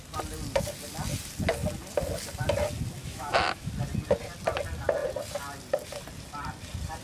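Shredded ginger sizzling in a nonstick frying pan while it is stirred and scraped with a wooden spatula, in repeated short strokes, with one longer, louder scrape about halfway through.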